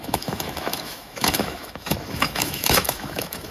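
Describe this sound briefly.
Footsteps of a person hiking over rough ground: irregular steps and scuffs.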